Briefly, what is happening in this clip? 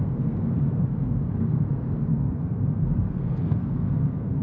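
Cabin noise inside a moving car.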